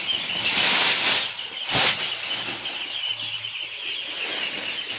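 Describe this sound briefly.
Soybean meal pouring out of a woven plastic sack onto a heap of maize.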